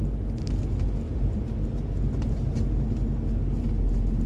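Steady low rumble of a car's engine and tyres on a wet road, heard from inside the cabin at low speed, with a few faint clicks.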